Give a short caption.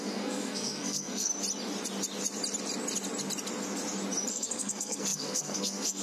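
Caged olive-backed sunbird (konin) twittering: quick, high-pitched chirps and short trills keep coming, over a steady low hum.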